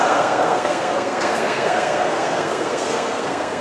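Echoing ambience of an underground metro concourse: a steady wash of distant, indistinct voices.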